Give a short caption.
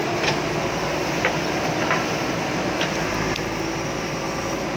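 JCB backhoe loader's diesel engine running steadily as the machine works a pit, with a few brief knocks scattered through.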